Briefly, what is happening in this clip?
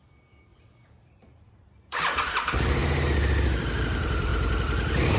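Harley-Davidson V-Rod Muscle's liquid-cooled V-twin starting on a newly fitted AGM battery.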